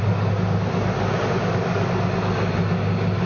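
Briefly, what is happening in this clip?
A navy boat's engine running steadily at constant speed, a low even hum, with water washing along the hull.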